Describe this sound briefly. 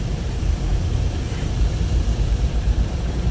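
Automatic car wash heard from inside the car: water jets and wash machinery spraying the car in a steady rushing hiss over a deep rumble.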